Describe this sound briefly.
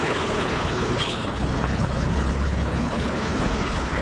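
City street traffic: cars and scooters driving past, giving a steady road and engine rumble.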